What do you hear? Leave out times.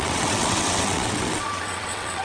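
Urban street traffic noise, vehicles passing.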